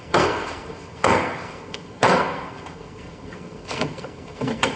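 Plastic retaining clips of a Honda Civic front door trim panel popping out of the door one after another as the panel is pried off: three sharp snaps about a second apart, then a few fainter clicks near the end as the panel comes loose.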